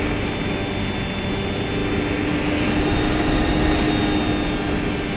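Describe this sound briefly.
Electric motor and propeller of a WingDragon RC plane whining in flight, heard close up through the plane's onboard camera over a steady rush of noise.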